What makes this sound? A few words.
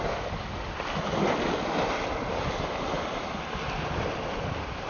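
ocean waves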